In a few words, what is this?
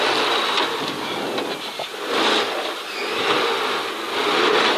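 rally car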